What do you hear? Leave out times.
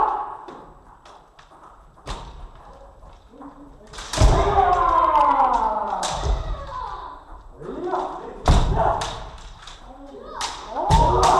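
Kendo sparring: drawn-out kiai shouts from several players, again and again, with sharp thumps of stamping feet (fumikomi) on the wooden floor and clacks of bamboo shinai striking armour, echoing in a large hall.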